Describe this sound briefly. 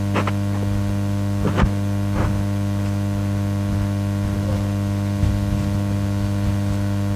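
Steady electrical mains hum on the microphone feed, with a few scattered sharp clicks and knocks.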